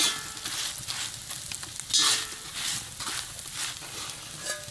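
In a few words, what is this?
frying pan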